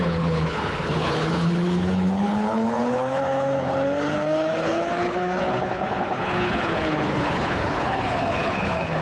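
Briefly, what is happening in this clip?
BMW M3 race car's engine on a slalom run, revving up and falling back again and again as the car accelerates and brakes between the cones.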